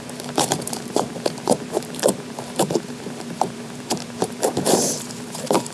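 Hand-played slime being squished, stretched and pressed on a glass tabletop, giving irregular small clicks and pops.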